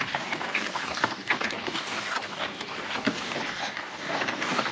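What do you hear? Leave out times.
Kayak paddling: the paddle dipping and splashing, with water trickling and lapping around the hull in a continuous crackling wash.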